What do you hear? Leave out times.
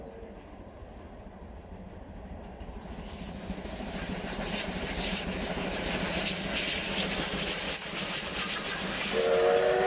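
Double-headed C11 and C12 steam tank locomotives approaching.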